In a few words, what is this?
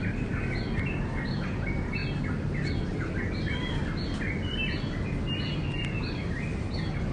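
shower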